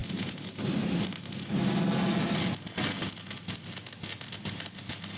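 Stick-welding arc crackling and sizzling as a coated electrode is run along a joint on a steel gate frame, over a low steady hum.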